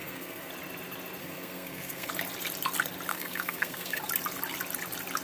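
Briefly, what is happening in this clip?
Tap water running in a thin stream into a bathroom sink basin, over a low steady hum.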